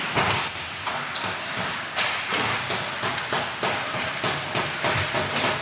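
Ice hockey play along the boards: an irregular run of sharp knocks and clacks from sticks, puck and players hitting the boards and glass.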